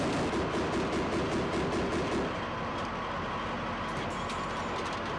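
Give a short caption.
Inside an AAV-7A1 amphibious assault vehicle, the tracked vehicle runs with a dense, steady clatter.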